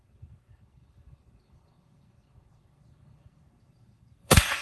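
Shin Sung Career II 707 .22 calibre PCP air rifle firing a single shot near the end, a loud sharp crack with a short fading tail. The rifle is on its highest power setting, and the pellet clocks about 1,296 feet per second.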